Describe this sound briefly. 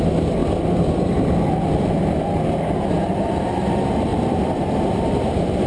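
Onboard sound of a race car's engine running hard at racing speed, a loud, steady sound whose pitch wavers slightly up and down, mixed with road and wind noise.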